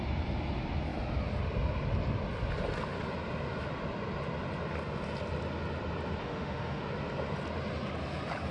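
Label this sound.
wind noise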